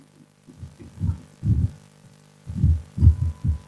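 Chalkboard eraser wiped across a chalkboard in a run of uneven strokes, each a dull, low thump, about two a second.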